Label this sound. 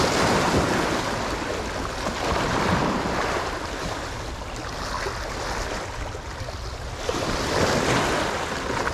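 waves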